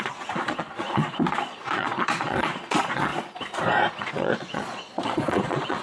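Pigs grunting in a run of short, irregular calls, one after another.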